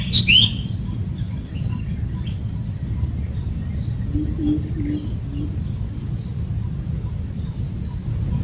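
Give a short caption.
A bird singing in short phrases of quick, high chirps, one phrase after another for the first two-thirds.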